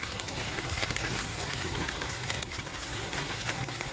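Food sizzling and crackling in a pan on the stove, a steady hiss full of small pops, over a low steady hum.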